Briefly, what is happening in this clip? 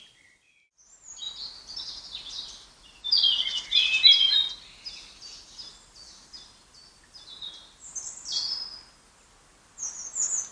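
Woodland songbirds singing.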